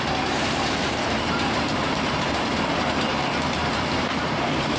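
Steady, loud drone of a running engine of fire equipment, with a constant rushing hiss over it; a single sharp click about four seconds in.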